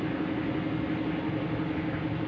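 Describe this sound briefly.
Steady machine drone with a constant low hum, from machinery running in a workshop.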